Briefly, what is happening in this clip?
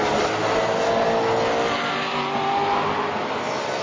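A pack of V8 touring race cars braking into and accelerating out of a chicane, several engines overlapping, their pitch falling and rising as they pass one after another.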